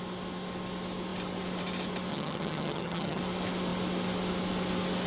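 Steady hum with a fan-like hiss from powered-up bench test equipment, growing slightly louder.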